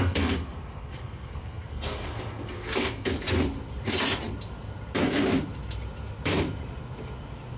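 Metal clinks and knocks of 4L60E transmission parts being handled on a steel workbench, as the clutch drum is stood down and its clutch discs and steel plates are pulled out. About eight short sharp strikes come in small clusters, the loudest two past the middle.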